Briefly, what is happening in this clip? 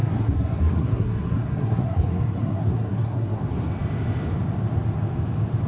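Cummins ISL9 diesel engine of a NABI 416.15 transit bus heard aboard while the bus is under way, a steady low drone.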